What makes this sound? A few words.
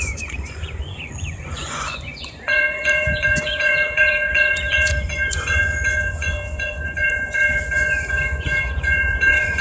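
train horn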